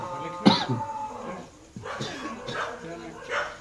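People's voices, with a short sharp sound a little under a second in.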